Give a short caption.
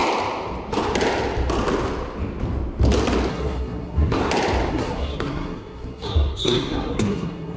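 A squash rally.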